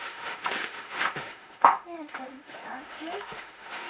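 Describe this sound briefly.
Corrugated cardboard and plastic wrapping rustling and crinkling as a wrapped package is pulled out of a torn parcel box.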